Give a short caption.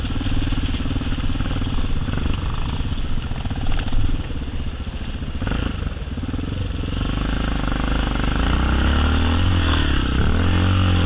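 Tao Tao TBR7 dirt bike's single-cylinder engine running under way on a trail, its pitch rising and falling with the throttle.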